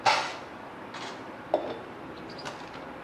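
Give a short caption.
Pieces of Marie biscuit clinking into a stainless-steel mixer-grinder jar.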